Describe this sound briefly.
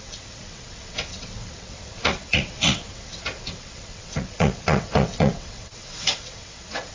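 Hammer tapping a nail into a wall in short bursts of sharp knocks.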